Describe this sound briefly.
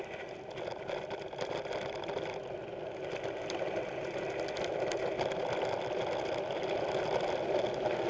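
Mountain bike riding on a dirt trail.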